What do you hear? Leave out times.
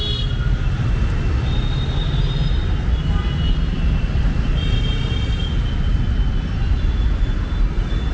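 Busy road traffic: a steady rumble of passing engines and tyres.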